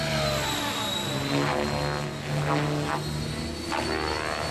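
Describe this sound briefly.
Align T-REX 700E electric RC helicopter flying aerobatics overhead.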